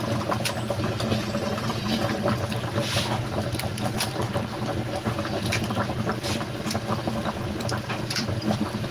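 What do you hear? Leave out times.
Pork sinigang broth at a rolling boil in a pot, bubbles popping in irregular small clicks and pops over a low steady hum.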